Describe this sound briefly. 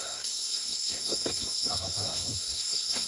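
Insects chirring steadily at a high pitch.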